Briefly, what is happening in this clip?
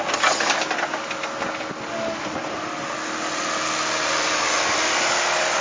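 JCB 8060 mini excavator working.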